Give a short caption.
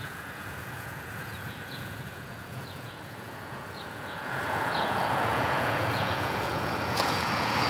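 A road vehicle passing by.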